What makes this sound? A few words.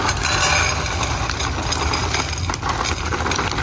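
pouring cat food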